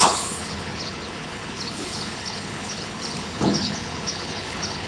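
Two sudden clanks of metal parts being handled inside a welder-generator's engine bay while the fuel-water separator is taken off: a sharp one just after the start and a duller one about three and a half seconds in. Short high chirps repeat steadily behind them.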